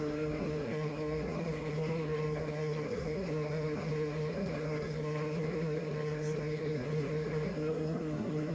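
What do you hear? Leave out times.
Engines and propellers of a small twin turboprop airliner, heard from inside the cockpit as a steady drone with a strong humming tone. They run at even power while the aircraft is on the runway.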